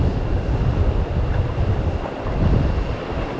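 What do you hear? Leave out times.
Wind buffeting the microphone in uneven low gusts over the steady rush of a shallow, rocky river.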